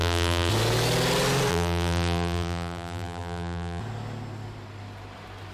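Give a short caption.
Diesel truck engines working hard under load while a stuck car carrier is pulled up out of deep mud.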